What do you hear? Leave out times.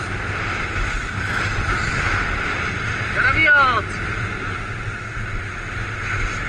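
Wind rushing over a head-mounted camera's microphone and skis hissing over packed snow during a downhill run.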